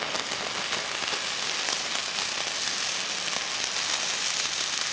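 Homemade magnesium pencil flare burning with a steady hiss and scattered faint crackles. The burn is slow and uneven, which its maker puts down to damp composition.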